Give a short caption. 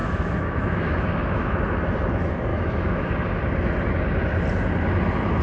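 Heavy truck's diesel engine running at low speed as it hauls a wide building load, a steady low rumble that grows gradually louder as the truck comes closer.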